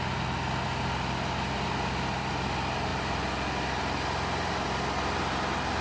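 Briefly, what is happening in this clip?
Diesel engines of a Massey Ferguson 385 and an Al-Ghazi tractor running steadily under heavy load as the two tractors, hitched in tandem, pull a trolley piled with sugarcane.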